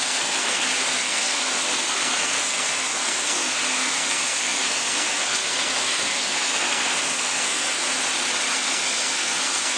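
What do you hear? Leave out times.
Automatic rebar straightening and cutting machine running: a loud, steady whirring hiss from its rotating straightening drum as the wire feeds through, with a faint steady hum underneath.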